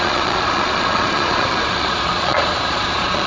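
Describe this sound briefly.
Steady blowing hiss of a hot-air rework station used to desolder an IC from a circuit board.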